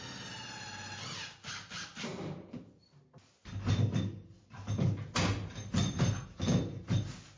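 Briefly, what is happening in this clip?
Cordless drill running in two bursts as it drives screws.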